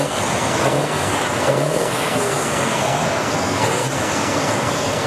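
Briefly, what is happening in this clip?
A row of Kirovets K-700 and K-701 tractors' V8 and V12 diesel engines revving together in a massed 'organ concert', with high whistles that rise and fall as the revs come up and drop.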